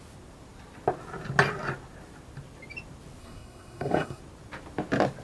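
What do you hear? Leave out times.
Handling noises of a plastic syringe, metal spoon and plastic tub as soft hand-rearing formula is sucked up into the syringe.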